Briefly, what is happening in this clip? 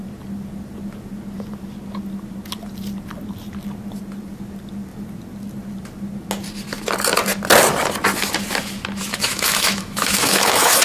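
A person chewing a wad of paper in the mouth, with faint scattered wet clicks and crunches, over a steady low hum.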